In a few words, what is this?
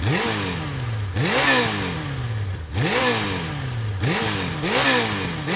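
motorcycle engine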